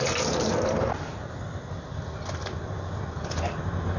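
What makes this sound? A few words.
water tap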